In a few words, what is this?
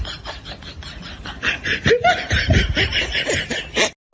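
laughter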